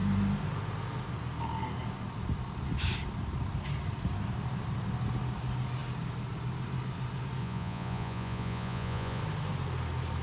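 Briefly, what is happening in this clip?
Loaded Isuzu dump truck's diesel engine working as the truck reverses.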